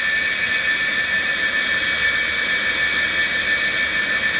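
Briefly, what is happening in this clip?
McDonnell Douglas F-4E Phantom II's twin General Electric J79 turbojets running steadily: a constant jet roar with a high turbine whine made of several steady tones.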